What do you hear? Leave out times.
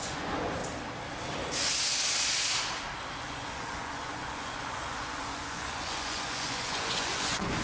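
BMW 3 Series saloon's boot lid being opened and shut: a few knocks and latch clicks.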